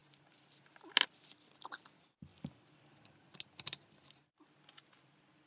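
Scattered clicks and taps of hands handling a plastic water bottle and a rubber balloon stretched over its mouth, with the sharpest click about a second in and a quick cluster of clicks around three and a half seconds in.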